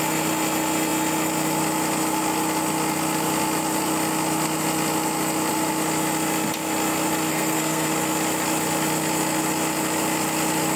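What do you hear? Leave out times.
Metal lathe running at a steady speed while turning a small brass fitting, its motor and drive giving a constant hum with a few steady higher tones.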